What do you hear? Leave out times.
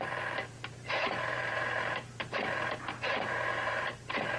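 A telephone being handled and dialed: a run of sharp, irregular clicks and clacks, with short spells of tinny ringing in between, over a steady low hum.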